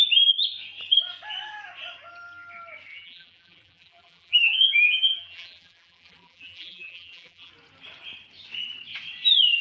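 Caged anis macan thrush singing loudly and without a break, a fast run of varied chirps, warbles and whistles, swelling louder about half a second in, around four and a half seconds in and again near the end.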